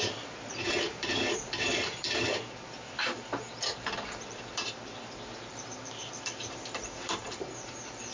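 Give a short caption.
Flat hand file scraping across a small metal angle piece clamped in a bench vise, in runs of quick back-and-forth strokes with short pauses between. The filing is smoothing off a rough saw-cut edge.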